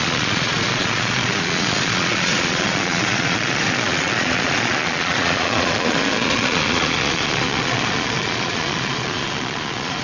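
A motor vehicle passing on a nearby road, its noise building to a peak partway through and then fading.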